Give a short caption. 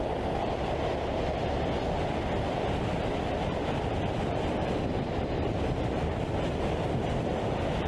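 A 9 hp racing kart's engine running hard at speed on the track, heard onboard as a loud, steady, muffled drone mixed with wind and tyre noise.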